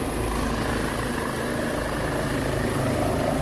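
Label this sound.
helicopter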